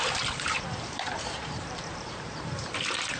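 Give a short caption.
Water sloshing and splashing in a metal basin as hands scrub and lift water snakes with a plastic scrubber. It comes in uneven bursts with short pauses and a few sharp clicks.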